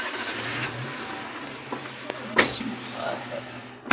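Car engine starting and settling into a steady idle, with one loud sharp thump nearly three seconds in.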